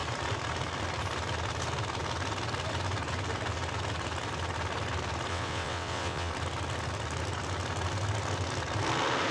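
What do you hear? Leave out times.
Drag-race car engines.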